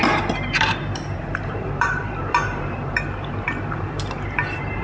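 Metal spoon and fork clinking on a glass bowl and plates while serving noodles in curry broth, with a little liquid dripping. There are about nine separate clinks, each with a short ring.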